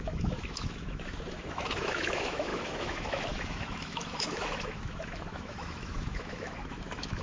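Wind buffeting an action camera's microphone, with a wash of sea water beneath and two sharp ticks, about a second in and again near the middle.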